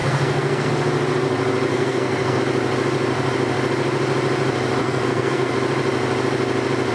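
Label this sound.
motorcycle engine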